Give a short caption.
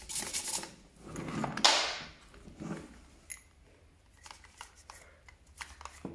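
Hand scrubbing and rubbing on the plastic housing of a Parkside PSBM 500 B3 hammer drill being cleaned, in quick back-and-forth strokes.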